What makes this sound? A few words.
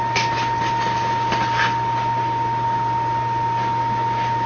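computer mouse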